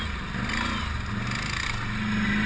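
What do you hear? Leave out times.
ATV engine running as the quad rides a muddy trail, its note rising and easing off with the throttle.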